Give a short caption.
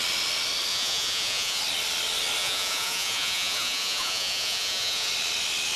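Electric sheep-shearing handpiece running steadily, its cutter buzzing with a constant hum and hiss as it shears through an Icelandic sheep's fleece.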